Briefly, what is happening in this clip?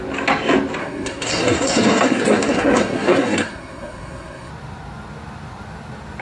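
Air-raid siren winding down.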